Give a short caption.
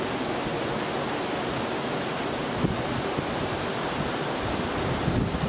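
A cascade of water spilling over rock into a pool: a steady, even rushing.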